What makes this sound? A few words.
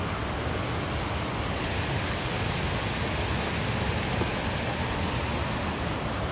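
rushing noise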